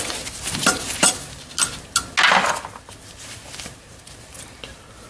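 Hand tool work on a CRT projection tube's housing: a screwdriver and small metal parts clicking and clinking as a screw and a small metal plate are worked loose. There are a few sharp separate clicks, a louder clatter about two seconds in, then only faint handling ticks.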